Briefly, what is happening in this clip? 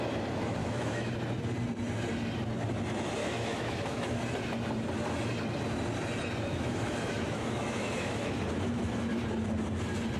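Double-stack intermodal train's loaded well cars rolling past close by: a steady, loud wheel-on-rail rumble with a low hum and a regularly repeating clatter of wheels over the rail joints.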